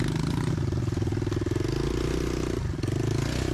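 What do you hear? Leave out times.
Pit bike engine running at low speed on a rough dirt trail, its note rising and falling again and again as the throttle is opened and shut, with brief knocks from the bumpy ground.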